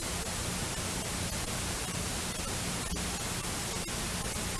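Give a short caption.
Steady static hiss, the noise of an analog FPV video receiver's recording, with a few momentary dropouts. No drone motor or propeller sound stands out from it.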